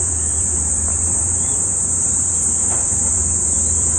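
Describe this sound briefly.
A steady, high insect buzz over the low drone of distant excavator diesel engines, which swells and fades as they work.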